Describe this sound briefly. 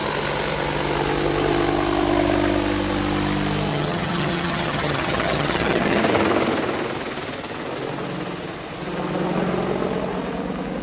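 Boeing AH-64E Apache Guardian attack helicopter flying low and close: steady beat of the main rotor over the whine of its twin turboshaft engines.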